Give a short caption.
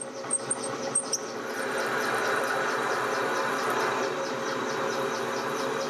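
South Bend 13-inch lathe running, its spindle turning a metal shaft while the tool takes a cut. A steady mechanical running noise with a fast, even ticking in it.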